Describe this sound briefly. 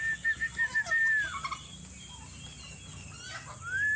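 Farmyard poultry flock of chickens, roosters and turkeys calling.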